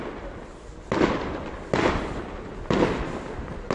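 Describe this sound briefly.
Aerial fireworks bursting overhead.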